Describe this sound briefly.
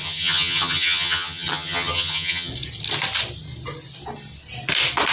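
Wet grated coconut squelching as it is kneaded and squeezed by hand in a basin, with coconut milk trickling out in irregular spurts: the first pressing of coconut milk from the grated flesh.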